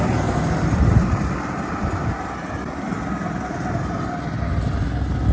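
Raven MVP hybrid ATV being driven over gravel and grass: a steady mechanical rumble of the vehicle and its tyres.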